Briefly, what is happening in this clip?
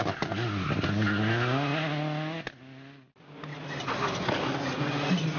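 Peugeot 206 WRC rally car's turbocharged four-cylinder engine revving hard, its pitch climbing and falling again and again through gear changes and lifts, with some tyre squeal.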